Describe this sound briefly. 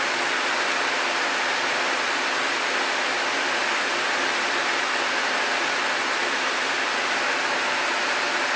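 Steady machine drone with a hiss, unchanging throughout.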